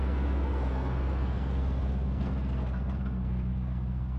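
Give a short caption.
Ford 8N tractor's four-cylinder flathead engine running steadily.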